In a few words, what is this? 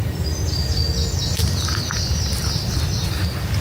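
bird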